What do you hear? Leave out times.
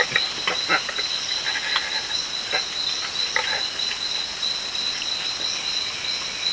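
Forest insect chorus: a steady, high-pitched drone that never lets up.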